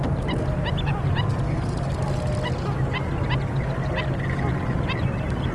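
A flock of waterbirds calling: a steady scatter of short honking and chirping calls, over a steady low hum.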